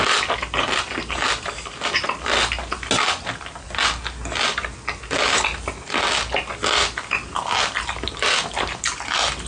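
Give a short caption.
A person eating rice cake soup with dumplings close to the microphone.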